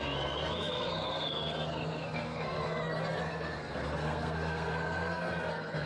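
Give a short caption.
Road vehicle running at highway speed.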